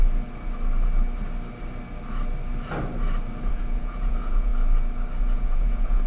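Graphite pencil drawing on sketchpad paper: faint scratching strokes of the lead across the page as an eye outline is sketched.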